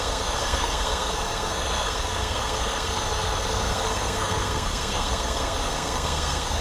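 Steam locomotive 34046 Braunton, a rebuilt Bulleid West Country class Pacific, standing with steam up: a steady hiss of escaping steam over a low rumble.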